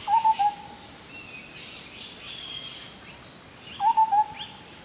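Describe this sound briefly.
Indian scimitar babbler calling.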